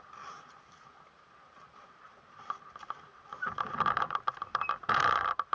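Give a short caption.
Small catamaran's rigging and hull being handled while it is rigged.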